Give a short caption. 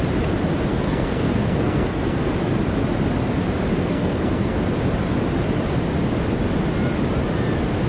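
Steady rush of whitewater from the Big Sioux River falls and rapids, unchanging throughout.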